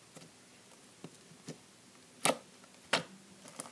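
White glossy slime being squished and poked by hand, giving sharp clicks as trapped air pops out. The two loudest clicks come about two and a half and three seconds in, with fainter ones scattered around them and a quick flurry near the end.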